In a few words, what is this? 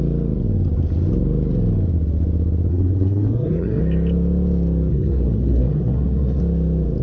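UTV engine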